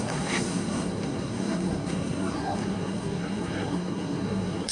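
A 4.5-week-old puppy giving a few faint, short whimpers, then two sharp clicks close together near the end from a handheld dog-training clicker marking the behaviour.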